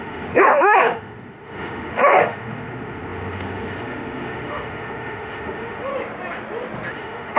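A husky 'talking': short, pitch-bending vocal calls, two close together about half a second in, another about two seconds in, and one more near the end.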